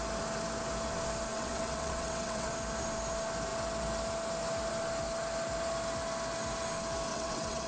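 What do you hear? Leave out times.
Airman screw air compressor running steadily: a constant machine drone with several steady hum tones over an even rush of air and fan noise.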